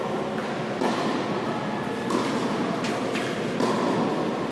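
Tennis rackets hitting the ball during a rally: a sharp hit about a second in on the serve, a fainter one near the middle and another sharp one near the end. Underneath is the steady background noise of a large indoor tennis hall.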